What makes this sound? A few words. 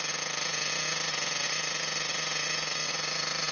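nitro engine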